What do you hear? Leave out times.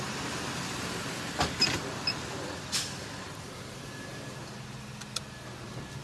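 A vehicle idling, heard from inside the cab as a steady low hum.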